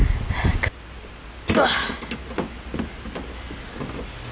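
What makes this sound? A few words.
plastic clips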